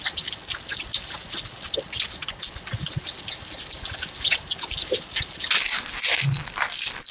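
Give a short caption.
Aluminium foil crinkling and tearing as it is handled, folded and creased by hand.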